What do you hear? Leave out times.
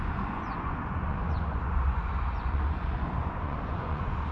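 Steady outdoor rumble with a fluctuating low buffeting, with a small bird giving short, high, falling chirps again and again.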